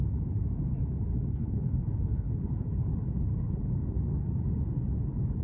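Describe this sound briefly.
Steady cabin rumble of a Boeing 737 MAX on final approach, heard from a window seat over the wing: rushing air and its CFM LEAP-1B engines, with a faint steady whine.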